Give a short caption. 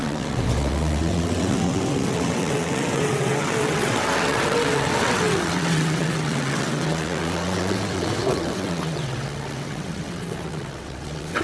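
Off-road 4x4 SUV engines working through mud, revving up and down in pitch as the vehicles crawl over the ruts.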